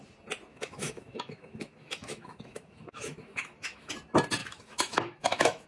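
Eating at close range: chewing and mouth noises with irregular clicks of chopsticks against a ceramic bowl. Near the end come a few louder knocks and rustles as the bowl is set down on the table and lettuce is handled.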